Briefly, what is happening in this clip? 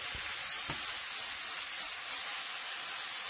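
Water spinach stir-frying over high heat in hot oil and garlic.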